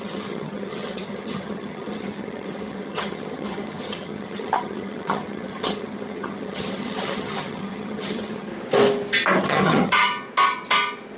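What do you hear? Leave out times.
Scattered knocks and clatter of masonry rubble being gathered up, over a steady low hum.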